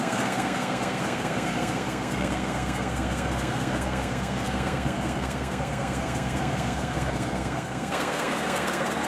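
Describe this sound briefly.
Schweizer 300C light helicopter's piston engine and rotors running.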